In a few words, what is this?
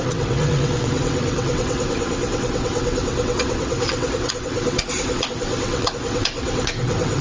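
metal tapping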